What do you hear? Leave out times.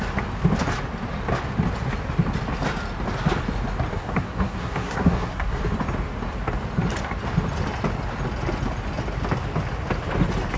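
Passenger coaches of an excursion train rolling past on a curve: a steady rumble from the wheels on the rails, with many sharp clicks.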